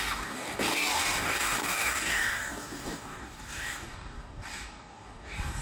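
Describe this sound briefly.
Electric radio-controlled Arrma Typhon car driving on tarmac.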